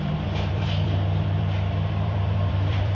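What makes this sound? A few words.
machine hum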